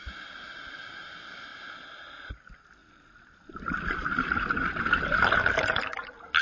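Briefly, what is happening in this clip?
A scuba diver breathing through a regulator underwater.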